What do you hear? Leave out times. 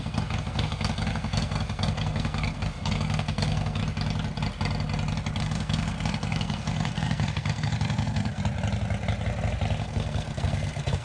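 Built 124-cubic-inch V-twin of a 2014 Harley-Davidson Street Glide, with big-lift cams, idling through a Dragula 2 exhaust.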